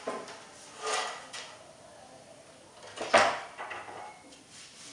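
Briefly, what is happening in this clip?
Wooden shelf boards and metal shelf rails being handled on a tiled floor: a series of knocks and clatters.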